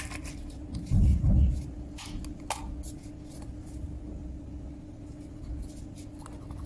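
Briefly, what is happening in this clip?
Handling noise from a PE plastic bottle and a plastic pump dispenser being turned and fitted together: plastic rubbing and light clicks, with three dull thumps, over a steady low hum.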